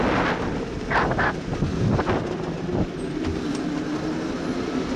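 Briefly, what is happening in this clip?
Electric go-kart motors whining, their pitch rising and falling with speed over wind and tyre noise.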